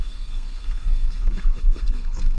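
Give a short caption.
Choppy seawater slapping and lapping against a kayak hull under a steady low rumble of wind on the microphone.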